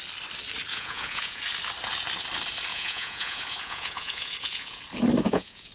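Water pouring out of a plastic jug in a steady splashing hiss, running through a cupped hand and spattering below. A brief louder sound comes about five seconds in, and then the pouring stops.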